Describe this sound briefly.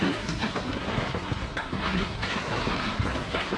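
Wet city street noise: a steady wash of traffic and rain.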